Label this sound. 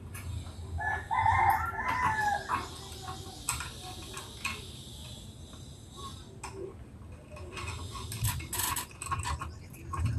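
rooster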